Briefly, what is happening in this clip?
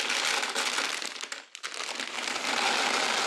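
Dry fusilli pasta poured from its plastic bag into a tall clear plastic canister: a dense rattling clatter of hard pieces hitting the plastic.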